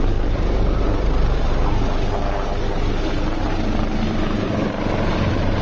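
Helicopter nearby, a steady loud rotor and engine drone with a thin high whine over it.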